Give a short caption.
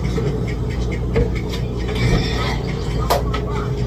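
Kitchen items handled at an open refrigerator.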